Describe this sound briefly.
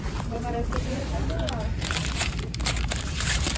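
Shop ambience: faint, indistinct voices in the background over a low steady hum.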